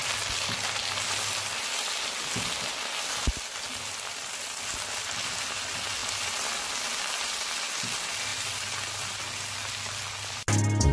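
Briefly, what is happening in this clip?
Chopped vegetables sizzling steadily as they fry in a kadai.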